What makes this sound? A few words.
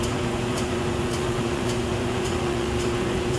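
elevator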